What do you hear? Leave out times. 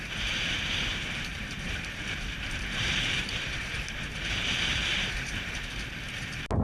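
Wind rushing over the microphone of a camera on a galloping racehorse's rider.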